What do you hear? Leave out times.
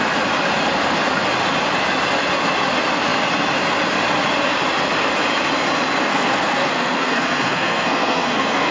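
CSX freight cars, tarp-covered open-top cars and boxcars, rolling past close by at speed: a steady loud rumble and clatter of steel wheels on the rails, with faint high wheel squeal over it.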